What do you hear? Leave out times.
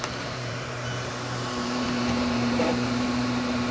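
Flsun i3 3D printer running mid-print: its stepper motors whine in steady tones that shift in pitch in steps as the print head moves, over the hiss of its cooling fan.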